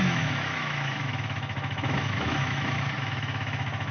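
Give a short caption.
Yamaha R15 V3's single-cylinder four-stroke engine running just after a start.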